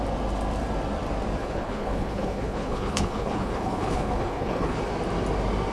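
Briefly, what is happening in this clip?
Steady low rumble and hum inside a KTM ETS electric express train carriage.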